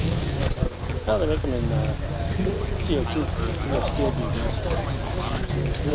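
People talking, with no words the recogniser could make out, over a steady low rumble.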